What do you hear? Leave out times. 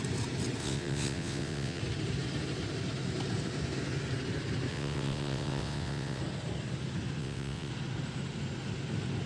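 Steady low drone of heavy machinery running on site.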